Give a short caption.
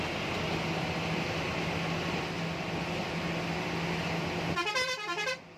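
A vehicle horn sounds over the steady engine and road noise of a moving bus.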